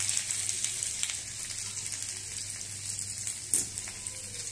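Chopped ginger sizzling in hot oil in an aluminium kadhai, the hiss slowly easing off. A single sharp click near the end.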